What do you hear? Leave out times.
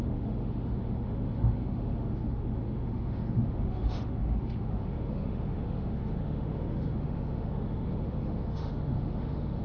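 Steady running rumble inside the cabin of a Tohoku Shinkansen bullet train, with a few sharp knocks.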